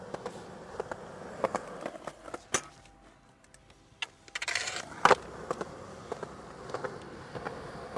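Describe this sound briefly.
Pro scooter wheels rolling on skatepark concrete, with sharp clacks and a few loud smacks as the scooter lands and hits the ground.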